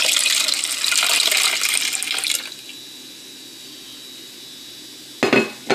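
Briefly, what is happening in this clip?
Milk poured from a bowl into beaten eggs in a plastic mixing bowl.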